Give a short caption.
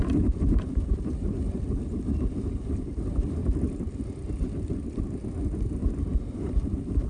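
A mountain bike rolling over a grassy trail: a low rumble with irregular knocks and rattles from the bike over bumps, under wind noise on the microphone.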